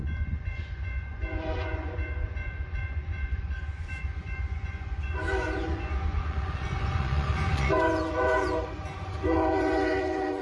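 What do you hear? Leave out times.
Union Pacific diesel locomotive sounding its horn for a grade crossing.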